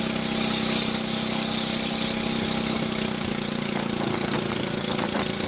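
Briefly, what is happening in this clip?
Small boat's motor running steadily at cruising speed, one even, unbroken note.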